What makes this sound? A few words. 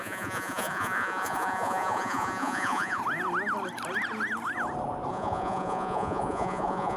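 siren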